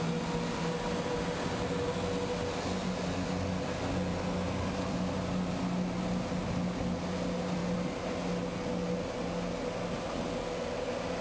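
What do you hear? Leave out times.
Class 170 Turbostar diesel multiple unit pulling out past the platform, its underfloor diesel engines and transmission giving a steady, loud howl over low engine rumble and wheel noise.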